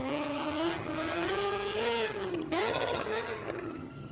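A Kawasaki sport bike's engine is revved up and down under throttle during a motorcycle stunt routine. Its pitch climbs for about two seconds, drops briefly, rises again, then falls away near the end.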